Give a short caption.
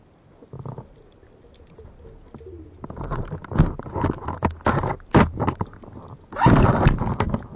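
Underwater sound picked up by the camera: irregular clicks and knocks with bursts of rushing, gurgling water noise as the diver moves along the rocks with a speargun.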